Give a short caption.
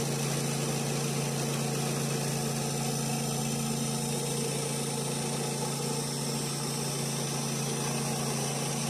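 Woodland Mills HM122 bandsaw mill's 7 hp engine running at a steady pitch under load while the band blade cuts through sycamore, with a steady high hiss over the engine note.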